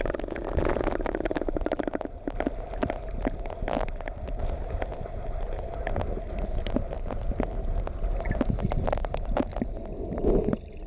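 Muffled water sound picked up by a camera held under the surface: a steady low rumble of moving water with many sharp clicks and crackles, quieting near the end.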